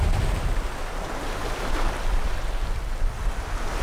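Wind noise on the microphone over the wash of small waves breaking on a sandy beach.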